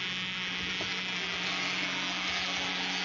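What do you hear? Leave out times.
Small electric motor of a 1/87-scale model tram (KW Trams/Bec drive) running steadily along the track in an initial motor test, a continuous even whine.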